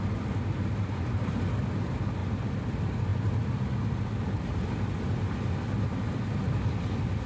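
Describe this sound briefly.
Steady low rumble of a car driving at speed, heard from inside the cabin: tyre noise on a concrete road with engine hum.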